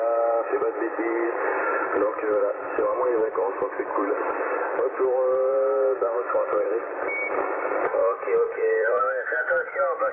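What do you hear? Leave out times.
Single-sideband (USB) voice of a distant CB station received on a Yaesu FT-450 transceiver at 27.275 MHz and heard through its speaker. The speech is continuous, narrow-band and tinny, over steady background hiss.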